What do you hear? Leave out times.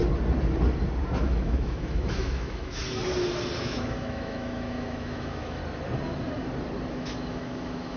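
An R44 subway train rolls into a station with its wheels rumbling on the rails, fading as it slows.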